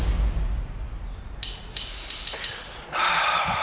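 Dramatic soundtrack: a deep, low booming rumble that fades out over the first second or so, then a loud hissing noise in the last second.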